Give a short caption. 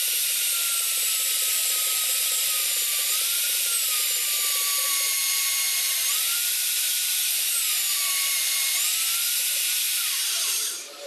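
Magnetic drill with an annular cutter boring through steel plate.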